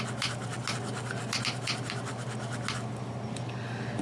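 An eyeshadow brush scraping and tapping against skin and the felt mat: a string of about eight short, sharp scratchy clicks over the first three seconds, over a steady low hum.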